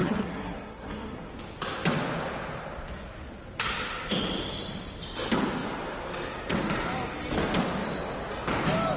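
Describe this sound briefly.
Squash rally: a hard rubber squash ball being struck by racquets and hitting the court walls, about a dozen sharp impacts at uneven intervals, each echoing off the walls. A few short, high squeaks of court shoes on the wooden floor come between the shots.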